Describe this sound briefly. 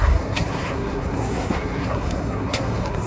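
Footsteps on soft forest ground.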